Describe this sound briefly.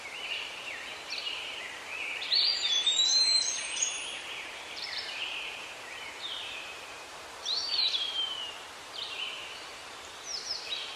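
Birds calling over a steady background hiss.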